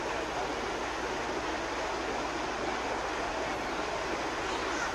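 Small waterfall on a stream, water rushing steadily over rocks into a pool.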